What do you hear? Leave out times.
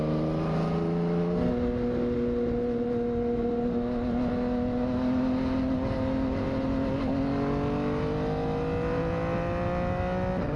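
Yamaha MT-09's three-cylinder engine through a replica Akrapovic exhaust, pulling under way.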